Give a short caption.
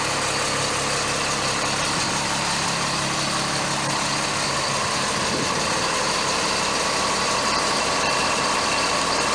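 Caterpillar 3126 inline-six turbo diesel of a 2003 Sterling LT7501 dump truck idling steadily.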